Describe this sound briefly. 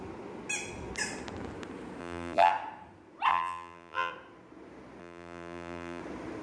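Labrador puppy giving play barks at a toy: six short yips and barks, each dropping in pitch, the first three thin and high.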